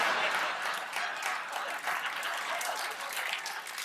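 Studio audience applauding, loudest at the start and slowly dying down.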